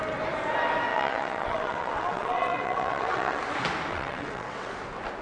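Ice hockey rink sounds during play: indistinct voices of players and spectators echoing in the arena, with a few sharp knocks of puck and sticks on the ice and boards.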